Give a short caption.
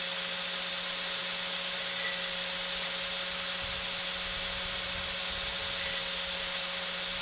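Electric angle grinder running steadily with a constant motor whine, as a small steel part is pressed against the spinning disc in repeated short passes. Each pass adds a harsh rasping grind over the hum.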